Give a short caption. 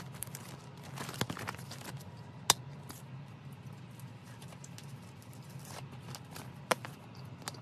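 Clear plastic binder sleeves rustling and crinkling as the pages of a ring binder are turned by hand, with three sharp clicks, over a steady low hum.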